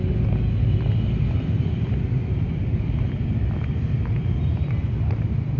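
Steady outdoor background noise, mostly a low rumble, with a few faint ticks scattered through it.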